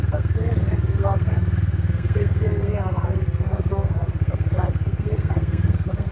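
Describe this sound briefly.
Motorcycle engine running steadily while riding.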